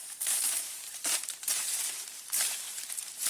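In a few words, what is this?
rustling leaves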